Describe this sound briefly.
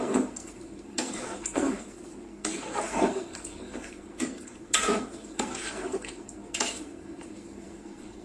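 Metal spatula stirring meat and potatoes in an aluminium pot, scraping and clinking against the pot in irregular strokes.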